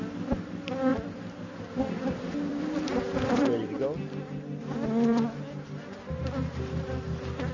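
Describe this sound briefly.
Honey bees buzzing in numbers at a strong double-colony hive whose foragers are bringing in pollen. Single bees fly close past, their pitch rising and falling, and a few sharp clicks sound among them.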